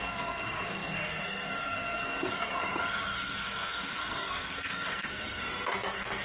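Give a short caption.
Scattered light clicks and knocks of hands and tools handling parts in an engine bay.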